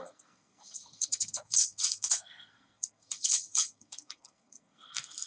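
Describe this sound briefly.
Hands working the foam of a model wing: irregular scratchy, crackling bursts with sharp clicks, as foam is picked out and parts are pressed into the pocket.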